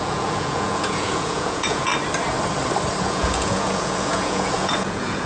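A steel ladle stirring a coconut-milk curry in a stainless steel saucepan, knocking against the pan three times, over a steady low hum.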